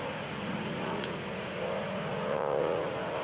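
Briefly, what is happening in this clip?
North American SNJ-5 Texan's nine-cylinder Pratt & Whitney R-1340 radial engine and propeller droning in flight, swelling and easing in loudness several times as the plane manoeuvres.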